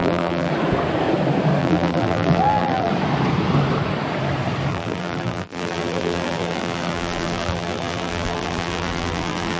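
Steady rush of flowing water: a shallow stream running over rocks, and after a brief break about halfway through, the even rush of a small waterfall pouring into a pool.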